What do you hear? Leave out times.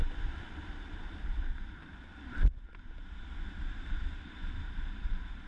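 Wind buffeting a helmet-mounted camera's microphone as a downhill mountain bike rolls fast over a dirt trail, a steady rumble with the rattle of the bike over the ground.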